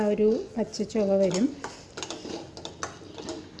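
A metal spoon stirring and scraping thick chilli masala around a stainless steel kadai, with irregular small clicks and scrapes of metal on metal, most plainly in the second half.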